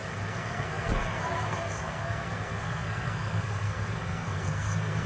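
Steady low rumble of street traffic, with small high chirps repeating throughout and a single knock about half a second in.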